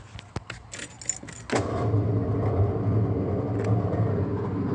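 Small clicks and a key rattle, then, a little under two seconds in, an electric motor in a Ford pickup starts up and keeps running with a steady, even drone.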